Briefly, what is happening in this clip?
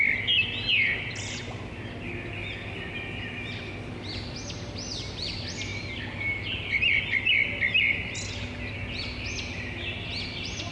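Small songbirds chirping and singing, a busy run of short high notes, over faint outdoor background noise.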